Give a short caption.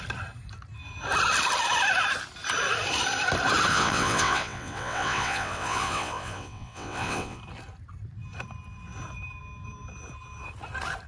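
Radio-controlled Axial Wraith rock racer driving through a shallow muddy creek: its motor runs in uneven surges while its tyres churn and splash through water and mud.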